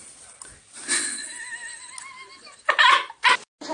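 Small puppy vocalizing: a thin, wavering whine, then two short, loud sounds in quick succession near the end.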